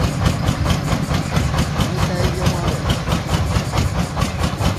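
Engine of a truck-mounted water-well drilling rig running steadily with a fast, even beat.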